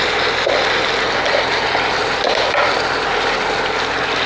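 Thick ground masala paste being scraped and knocked out of a steel mixer jar into a steel pot: a spatula and the jar give a few sharp knocks, one about a second in and three quick ones around two and a half seconds in, over a faint steady sizzle from the hot pot.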